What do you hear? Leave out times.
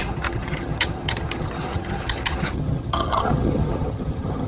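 Small screwdriver working the screws out of a laptop's plastic bottom panel: scattered, irregular small clicks and light taps of the driver tip and screws against the case, over a faint steady hum.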